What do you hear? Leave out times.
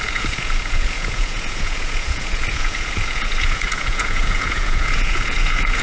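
Mountain bike rolling fast over a muddy dirt trail.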